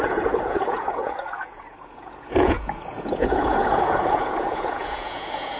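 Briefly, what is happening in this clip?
Scuba diver breathing underwater through a regulator: exhaled bubbles rushing and gurgling out in surges.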